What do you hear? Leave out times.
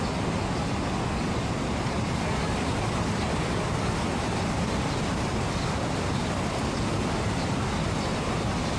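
Steady rushing noise of fast-flowing river water, the Terek, even and unbroken.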